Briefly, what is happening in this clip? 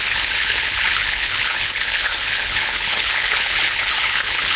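Bone-in lamb pieces sizzling as they sear in hot oil in a pot, a steady hiss.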